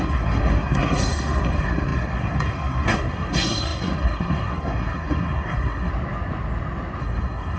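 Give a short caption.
A lashup of Norfolk Southern diesel locomotives rolling slowly through the yard.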